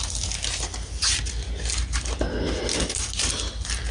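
Pokémon trading cards and foil booster-pack wrappers being handled: several faint, short rustles and scrapes.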